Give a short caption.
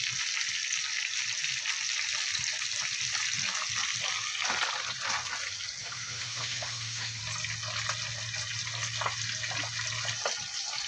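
Semolina-coated fish frying in hot oil in a pan: a steady sizzling hiss with scattered small crackles.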